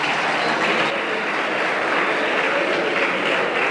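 Applause from a group of parliamentary deputies, steady clapping that keeps an even level throughout.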